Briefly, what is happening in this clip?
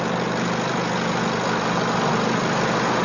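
Nissan Patrol GU3 engine idling with a steady low hum while the vehicle stands still.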